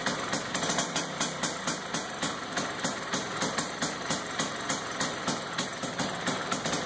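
A 1976 Vespa Rally 200's single-cylinder two-stroke engine, freshly rebuilt, running at idle. Its note pulses evenly about four or five times a second.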